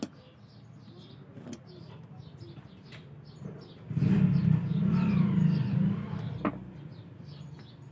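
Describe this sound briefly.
Small birds chirping in the background, with a few sharp clicks.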